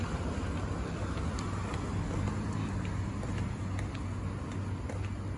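Steady city road traffic: a constant low hum and rumble of cars, with faint scattered ticks over it.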